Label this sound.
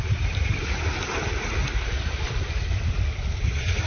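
ocean waves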